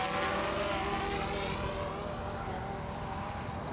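DJI Phantom 3 Professional quadcopter's motors and propellers buzzing, a steady whine of several tones that fades steadily as the drone flies off at speed.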